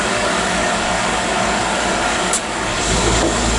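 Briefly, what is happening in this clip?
Wood lathe motor running with a steady hum.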